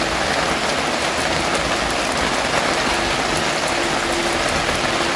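Steady rain falling: an even hiss with scattered faint ticks of drops landing, and a faint steady hum coming up over the second half.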